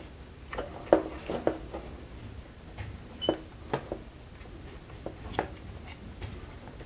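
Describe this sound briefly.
Irregular sharp clicks and taps of hard plastic parts being handled while a toothed plotter carriage belt is worked into the channel of an HP Designjet carriage, a few of them louder knocks.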